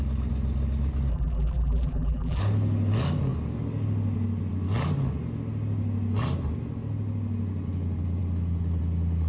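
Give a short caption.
Square-body Chevy dually truck's V8 idling loud and low through its newly fitted exhaust.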